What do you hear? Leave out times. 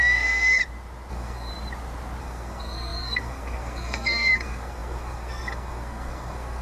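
Bald eagle calling from the nest.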